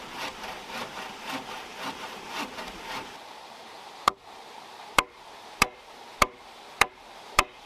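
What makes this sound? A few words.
hand saw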